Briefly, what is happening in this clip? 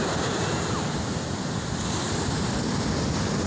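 Sea waves breaking and washing up a sandy beach in a continuous rush of surf.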